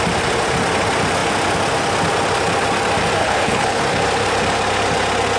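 Air-cooled diesel engine of an old green Deutz tractor running steadily at low revs as it pulls a trailer slowly past close by.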